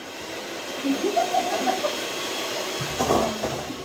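Electric hand mixer running steadily with its beaters in a steel mixing bowl of flour, a continuous whirring motor that grows louder about half a second in.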